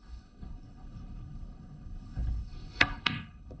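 An 8-ball pool shot played with screw (backspin): two sharp clicks about a quarter-second apart, the cue tip striking the cue ball and the cue ball hitting the object ball, then another ball click near the end.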